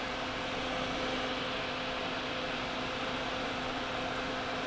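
Steady fan noise with a constant low hum.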